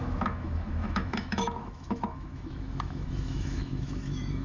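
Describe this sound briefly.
Metal parts of a 42RE automatic transmission clinking and knocking as it is taken apart by hand.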